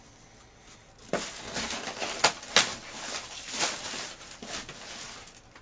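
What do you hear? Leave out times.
A cardboard shipping case of hobby boxes being opened and handled.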